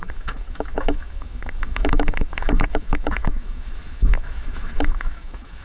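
Irregular knocks, clicks and rustling of someone climbing up into a tractor cab and settling into the seat, thinning out near the end.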